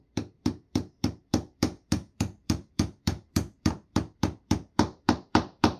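Small brass-headed gunsmith's hammer tapping the supplied magwell pin down through a pistol's grip frame, driving out the old mainspring housing pin. About twenty quick, even taps, roughly three and a half a second, that stop shortly before the end.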